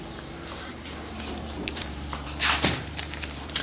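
Plastic packaging of a diaper pack rustling and crinkling as it is handled and set down, with a louder crinkle a little before three seconds in and a few light clicks, over a steady low hum.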